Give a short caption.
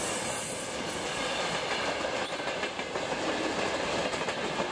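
Freight train of dump cars rolling past close by at about 65 km/h: a steady rumble and rattle from the wagons' bogies, with wheels clicking over the rail joints.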